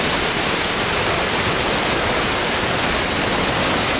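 Flash-flood water rushing, a loud, steady, unbroken noise.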